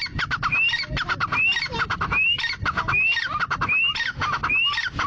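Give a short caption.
Grey francolin calling.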